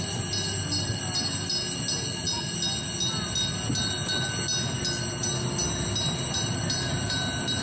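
Automatic level-crossing bells ringing rapidly and without pause while a small amusement-park train rumbles up and runs over the crossing near the end.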